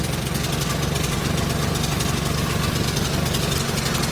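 The engine of a 2011 Craftsman 926 two-stage snowblower running steadily with an even, rapid firing beat, just after catching on a cold start.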